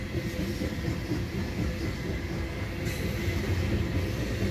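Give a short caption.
Long BNSF coal train rolling past: a steady rumble and clatter of coal car wheels on the rails.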